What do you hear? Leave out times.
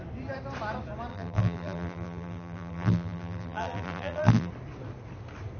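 A volleyball being struck by hand during a rally.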